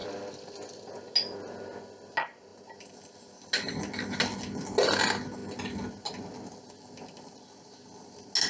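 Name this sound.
stand mixer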